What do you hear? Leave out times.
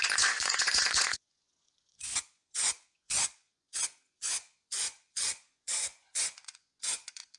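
Aerosol spray can of primer hissing onto the stove's metal parts.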